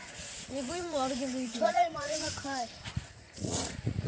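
A person's voice speaking quietly for a couple of seconds, followed near the end by a brief rustle.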